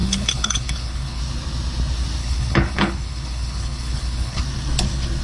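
Small clicks and taps of a spoon against a pan as seasoning paste is scraped onto chicken in water, with two sharp taps about two and a half seconds in, over a steady low hum.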